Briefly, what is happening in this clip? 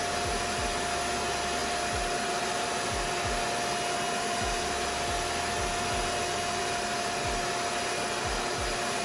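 RevAir reverse hair dryer running steadily, its suction drawing a section of wet hair into the tube to dry it. A constant whoosh of air with a steady mid-pitched whine.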